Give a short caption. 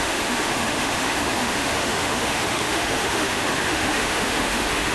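Fast-flowing rocky stream rushing over stones, a steady even rush of water, with a few brief sharp clicks.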